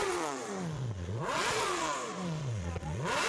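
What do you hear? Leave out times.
A superbike's engine revved in five quick throttle blips, each rising fast and falling back slowly to idle, with a loud exhaust note at each peak.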